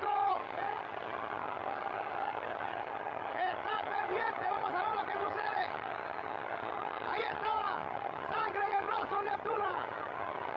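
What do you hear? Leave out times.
Wrestling crowd at ringside: a steady background of crowd noise.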